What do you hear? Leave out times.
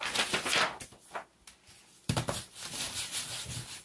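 A sheet of paper rubbed by hand over a wet painted panel in quick back-and-forth strokes to take a monoprint.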